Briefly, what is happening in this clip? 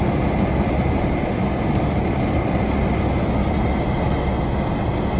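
Steady loud rush of wind and road noise as a Suzuki Jimny drives along.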